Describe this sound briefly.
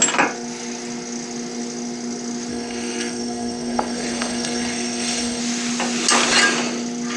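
Steel brake parts clinking and knocking as a brake backing plate and its hardware are handled and fitted onto a truck's front steering knuckle.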